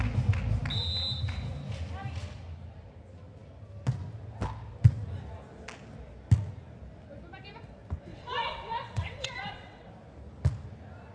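A volleyball being struck by players' hands and arms during a rally: a string of sharp single smacks, several seconds apart, the loudest about four and a half seconds in. It opens with the tail of a short transition sting with a brief high tone.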